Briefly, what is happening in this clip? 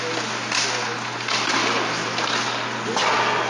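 Ice hockey play on an indoor rink.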